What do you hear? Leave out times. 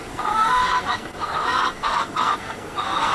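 Chickens clucking in a long, unbroken run of short calls.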